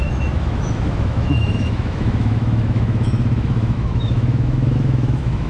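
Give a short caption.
Street traffic.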